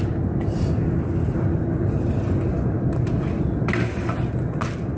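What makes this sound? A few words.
BMX bike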